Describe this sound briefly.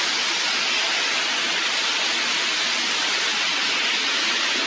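Steady, loud hiss and hum of a plastic twine and raffia production line running, with the extruder, stretching rollers and winding machines going together and no single beat standing out.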